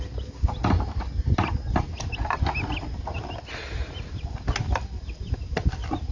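Knocks and clatter of large plastic water jugs being handled and capped, with chickens clucking in the background.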